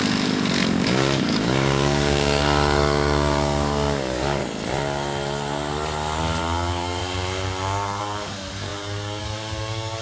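Pocket bike's small engine revving as it is ridden off, the revs dropping and climbing again twice early on and once more faintly later, the sound fading as the bike moves away.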